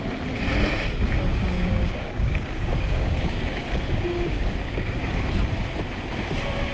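Wind buffeting an action camera's microphone while riding fast on an electric scooter: a steady, heavy rushing rumble, with a brief brighter hiss about half a second in.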